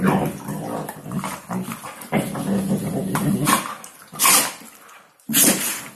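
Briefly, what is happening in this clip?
Two Hungarian vizslas play-fighting, growling in low rumbling stretches.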